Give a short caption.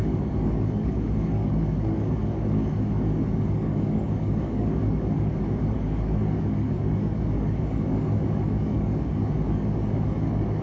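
De Havilland Canada Dash 8 turboprop engine and propeller idling, heard from inside the cabin beside the propeller. A steady, unchanging drone with a strong low hum and a rushing noise above it.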